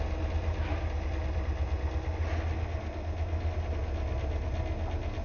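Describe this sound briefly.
Electric lift rated 1 m/s and 320 kg running in its shaft: a steady low hum from the drive and the moving car, with no pauses.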